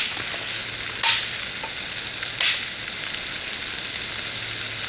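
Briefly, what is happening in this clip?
Shrimp and vegetables sizzling in olive oil in a small pot on a camp stove, a steady hiss.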